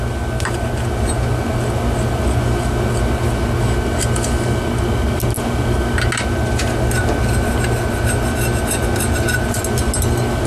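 Light metal clicks and clinks from a small heater fan motor and its blade being handled, a louder click about six and a half seconds in and a run of faint quick ticks near the end, over a steady low hum.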